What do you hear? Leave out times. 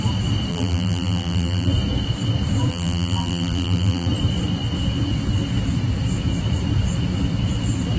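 Steady chorus of night insects, crickets trilling continuously in high, even tones over a low background rumble.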